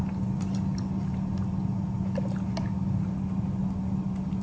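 A steady low machine hum, with a few faint light clicks of a metal fork against a glass jar.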